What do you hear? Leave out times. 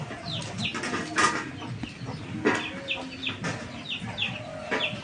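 Chickens clucking, mixed with runs of quick, short, high chirps and a few sharp clicks.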